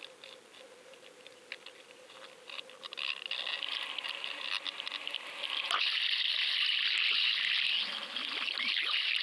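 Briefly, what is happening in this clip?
Water rushing and gurgling past a submerged GoFish Cam underwater fishing camera towed on a line.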